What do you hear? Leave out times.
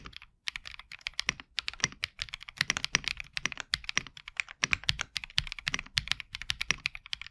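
Typing on a Dymium 65 aluminium 65% mechanical keyboard with lubed Epomaker Wisteria linear switches and Aifei double-shot ABS keycaps. A few scattered clicks come first.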